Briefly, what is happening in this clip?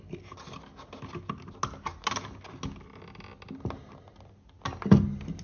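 Metal RCA plugs and speaker-wire leads being handled and pulled from an amplifier's back panel: scattered small clicks and light metallic rattling.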